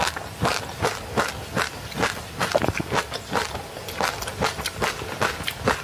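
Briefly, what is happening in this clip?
Close-miked chewing of frozen passionfruit ice coated in sesame seeds.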